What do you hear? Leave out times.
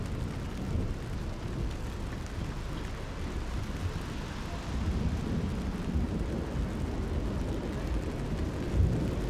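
Rain falling on a city street.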